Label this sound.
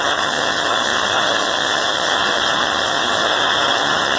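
waterfall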